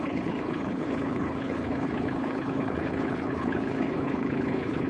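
Kubota compact tractor's diesel engine running steadily as the tractor creeps slowly forward.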